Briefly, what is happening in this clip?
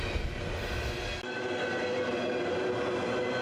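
Freight cars of a long train rolling past on the rails: a steady, loud noise of wheels on track.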